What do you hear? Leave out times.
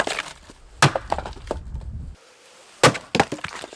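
Axe splitting birch firewood rounds on a chopping block.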